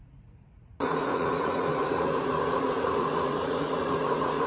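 Hand-held hair dryer blowing on wet hair: a loud, steady rush of air over a low motor hum. It cuts in suddenly about a second in, after faint room tone.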